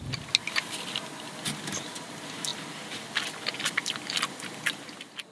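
A sandwich cooking in a hot sandwich cooker on a small camp stove: a steady hiss with scattered crackles and sharp metal clicks as the cooker is handled and flipped. It stops short about five and a half seconds in.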